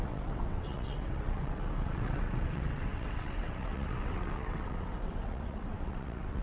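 Steady traffic noise from a busy city street, with cars and motorbikes passing.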